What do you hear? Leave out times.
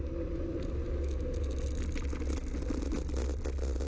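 Wind buffeting the action camera's microphone while an electric mountain bike rolls along, a loud steady low rumble.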